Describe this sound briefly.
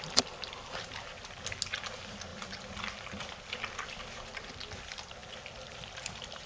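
Golden retriever puppies lapping and chewing softened puppy kibble from a stainless-steel feeding pan: a faint, continuous patter of wet smacking and small clicks.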